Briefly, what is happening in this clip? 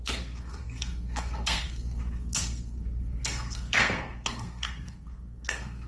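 Close-up eating sounds of a man working through a fried chicken wing: repeated wet lip smacks and chewing clicks.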